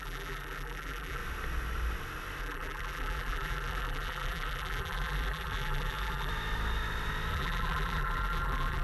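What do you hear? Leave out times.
Suzuki Burgman 650 maxi-scooter under way: its engine and drive whine slowly rise in pitch as it picks up speed, over a low rumble of wind buffeting.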